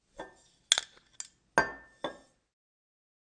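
A quick run of about five glass clinks over roughly two seconds, some with a short ringing tone, the sharpest one just past half a second in.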